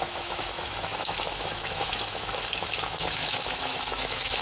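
Panko-crumbed potato and sausage croquettes deep-frying in hot oil in a stainless steel pot, freshly dropped in: a steady bubbling sizzle with scattered crackles, a few sharper pops among them.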